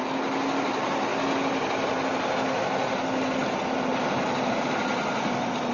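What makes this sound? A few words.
truck engine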